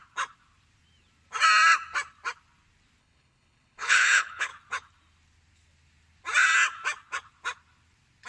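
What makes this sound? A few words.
chicken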